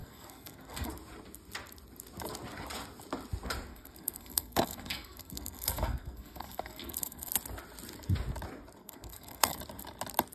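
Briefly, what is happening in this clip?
Plastic shrink-wrap on a DVD case being picked at and peeled off by fingers: scattered crackles.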